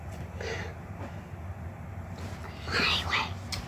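A child's breathy whispering, faint about half a second in and louder about three seconds in, over a low steady hum.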